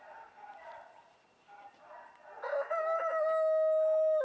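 Chickens chattering softly, then a rooster crows once, loud: a long call that rises, holds steady, and drops at the very end.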